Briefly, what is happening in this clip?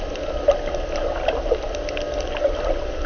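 Underwater sound picked up by a submerged camera: a steady drone and low rumble, scattered with clicks and crackles.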